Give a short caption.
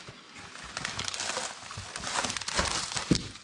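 Bubble wrap and plastic packaging crinkling as wrapped parts are handled and shifted in a cardboard box.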